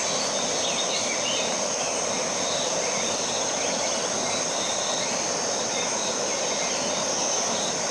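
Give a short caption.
Steady high-pitched insect chorus.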